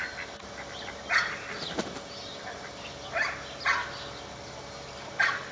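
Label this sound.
animal call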